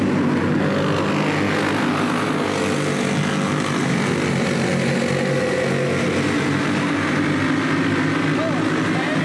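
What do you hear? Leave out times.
A pack of dirt-track karts with small four-stroke single-cylinder clone engines racing together. The engines wail continuously, their pitch rising and falling as the karts pass and go through the turns.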